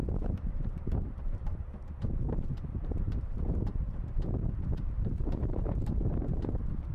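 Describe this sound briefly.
Wind buffeting the camera microphone on the open deck of a moving river cruise boat.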